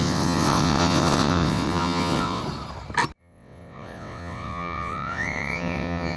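Large brushless electric RC monster trucks running on loose gravel: tyres churning and spraying stones with motor noise. After a brief break a little before three seconds in, a motor whine rises in pitch as a truck accelerates.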